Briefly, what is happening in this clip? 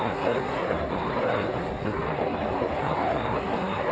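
Wind rushing loudly over the microphone of a camera mounted on a hang glider in flight.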